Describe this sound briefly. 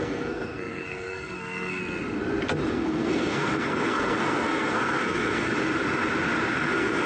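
Steady rush of airflow heard from a camera riding on a Lo100 model glider in flight, with a steady drone underneath.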